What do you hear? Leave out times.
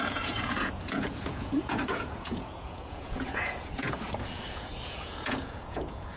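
Scattered sharp knocks and clicks, about seven over the stretch, over a low rumble: hands and gear knocking against an aluminum boat's hull while a shot fish is hauled in on the arrow line.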